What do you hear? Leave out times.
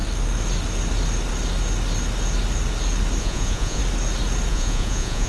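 Insects chirping steadily outdoors: a high, evenly pulsing trill over a low, constant rumble.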